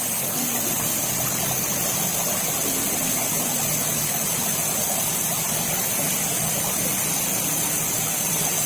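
Steady outdoor ambience of river water running, an even rush without distinct events, with a constant high-pitched whine above it.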